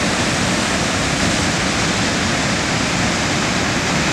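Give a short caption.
Goðafoss waterfall: a loud, steady rush of falling water that does not change.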